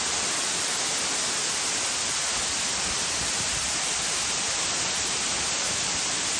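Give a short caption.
Waterfall plunging into its pool: a loud, steady rush of falling water with no let-up.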